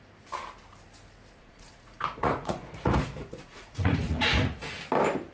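Knocks and clatter of kitchen containers being handled on a worktop, a single small knock first, then a busier run of sharper knocks over the next few seconds.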